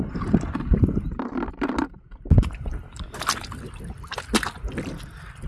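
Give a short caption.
Footsteps squelching in wet tidal-flat mud, with irregular wet clicks and pops over a low rumble.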